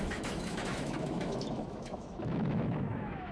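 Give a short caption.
Explosion: a loud boom that goes on as a long, noisy rumble full of crackles.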